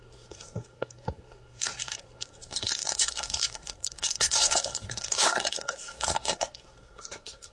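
A foil trading-card pack wrapper being torn open and crinkled by hand, in a run of ripping and crackling that is loudest about four and a half to five and a half seconds in. A few light clicks of cards being handled come before it.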